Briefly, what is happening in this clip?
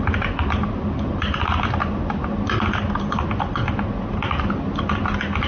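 Continuous fast typing on an FL Esports MK870 tenkeyless mechanical keyboard with lubed Durock Lavender switches, PBT keycaps and a stainless steel plate: an unbroken, even run of keystroke clicks, recorded on a phone.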